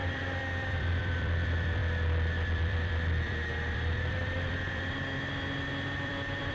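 1990 Honda CBR250RR's 249 cc inline-four engine at high revs under race throttle, a steady high-pitched whine that sags a little in pitch midway and drops briefly near the end, with wind rush over the bike-mounted camera.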